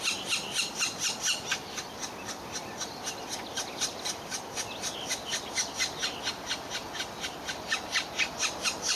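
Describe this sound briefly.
Black woodpecker nestlings begging from inside the nest hole.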